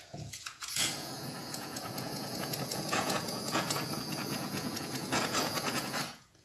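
Handheld gas torch lighting with a sharp click about half a second in, then burning with a steady hissing flame for about five seconds before it cuts off suddenly.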